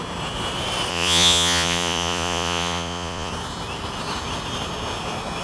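Small quadcopter's motors and propellers whining as it flies overhead, a thin wavering pitch that swells louder and higher about a second in as it speeds up or comes closer, then settles back to a steady whine.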